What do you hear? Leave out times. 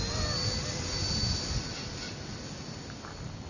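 Radio-controlled Bell 206 JetRanger scale model helicopter flying past.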